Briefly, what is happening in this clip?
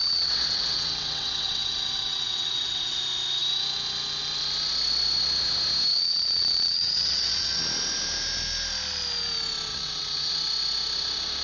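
Model Hughes 300 RC helicopter in flight, heard from on board: a loud, high motor whine with the rotor running, its pitch wavering up and down.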